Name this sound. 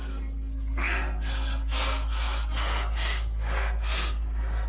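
breathing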